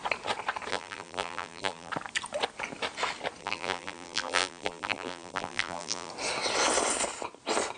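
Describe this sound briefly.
Close-miked mukbang eating: a person chewing a mouthful of spicy whelk and somen noodles, with a steady run of wet, crunchy chewing clicks.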